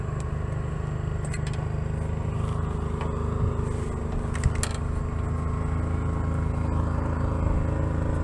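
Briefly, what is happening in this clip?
A small boat engine running steadily at low revs, a low even hum.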